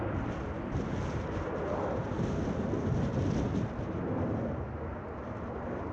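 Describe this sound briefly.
Dassault Falcon 7X business jet's three turbofan engines at takeoff power as it lifts off and climbs away.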